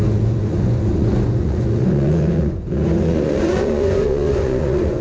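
LS1 V8 engine of a street-legal NASCAR truck, heard from inside the cab while driving. Its pitch steps up about two seconds in and drops out briefly just before the middle, then the revs climb and fall again.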